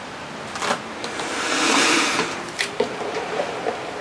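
A stretched canvas being handled and turned on a paint-spattered work surface. A quiet scraping swish swells and fades over about a second, with a few light knocks and clicks around it.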